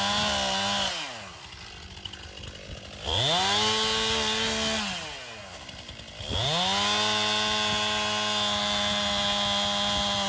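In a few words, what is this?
chainsaw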